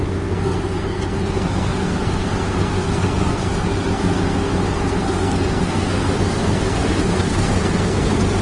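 New Holland combine harvester running steadily under load, a constant engine drone with a dense rushing hiss from its MacDon flex draper header cutting and feeding the dry bean crop.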